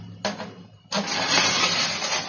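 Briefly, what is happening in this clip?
Pieces of XPS foam (Depron) handled and pressed together by hand, foam rubbing and scraping against foam in irregular strokes with small clicks, broken by brief silent gaps.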